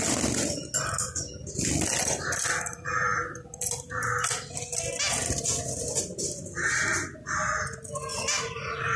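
Caged zebra finches giving short repeated calls, one every half second to a second. Wings flutter loudly at the start and again about two seconds in, as birds flap around the nest box and feeder.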